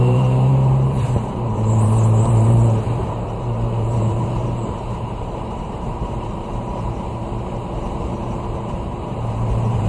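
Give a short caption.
Ford Focus RS's turbocharged 2.3-litre four-cylinder engine heard from inside the cabin while driven hard on a racetrack.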